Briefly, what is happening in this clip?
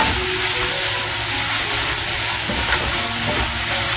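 Fish cake strips and vegetables sizzling in an oiled nonstick wok as a wooden spatula stir-fries them, with a few light scrapes and knocks of the spatula on the pan.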